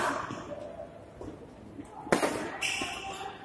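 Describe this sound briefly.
Badminton rackets striking a shuttlecock during a doubles rally.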